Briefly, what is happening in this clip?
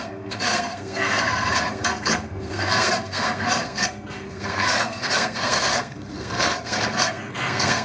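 A gouge cutting a large log spinning on a wood lathe: a continuous rasping, shaving sound as the wood peels away. It swells and dips in repeated passes, with many short breaks where the tool lifts off.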